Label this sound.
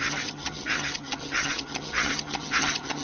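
fuel injector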